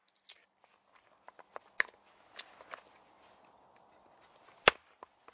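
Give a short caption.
A bushcraft knife being batoned through small splits of wood on a chopping block: a wooden baton knocks sharply on the knife's spine, in single strikes and a quick run of about five, with rustling of wood being handled between strikes.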